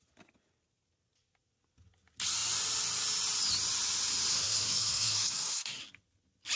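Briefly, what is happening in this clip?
Power drills running in several separate bursts.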